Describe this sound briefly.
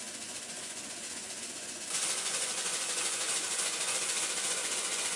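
Reeves 13HP steam traction engine running under steam: a steady, fast mechanical clatter from its engine and valve gear, mixed with a hiss of steam.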